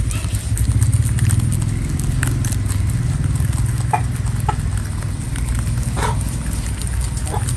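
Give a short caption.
A group of rabbits chewing and tearing fresh leafy greens: many small crisp crunching clicks, over a steady low rumble.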